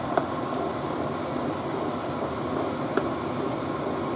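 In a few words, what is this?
simmering pot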